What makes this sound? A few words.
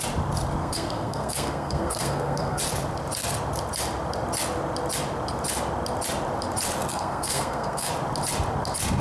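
ferro rod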